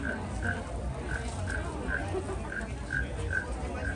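Short croaks at a steady pitch, repeating about two or three times a second, from a carved wooden frog rasp being stroked with its stick.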